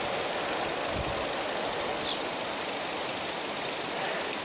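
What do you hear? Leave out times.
Insects droning in a steady high-pitched chorus.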